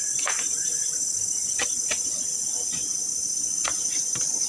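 Steady high-pitched insect chorus, crickets or cicadas, with a few short sharp knocks over it, the loudest about half a second in. No chainsaw is running.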